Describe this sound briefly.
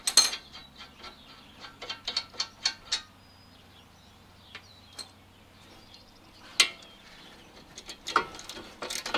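Hand ratchet clicking as it spins out the 19 mm brake caliper bracket bolts, in runs of rapid even clicks. A few single louder clacks of the tool on the bolts are mixed in.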